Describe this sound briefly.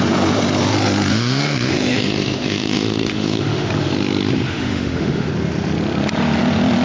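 Kawasaki KFX400 quad's single-cylinder four-stroke engine revving hard and backing off over and over as it accelerates and slows on a dirt track, its pitch rising and falling in repeated sweeps.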